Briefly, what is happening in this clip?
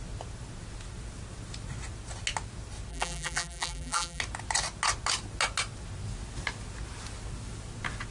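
Thin metal tool tapping and crushing a pressed eyeshadow in its plastic compact.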